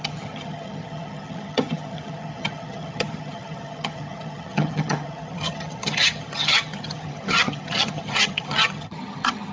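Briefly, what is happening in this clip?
Stainless steel food mill being cranked clockwise and counterclockwise.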